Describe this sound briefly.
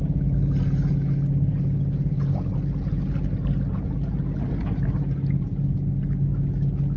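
An engine running steadily at an even pitch, a continuous low drone.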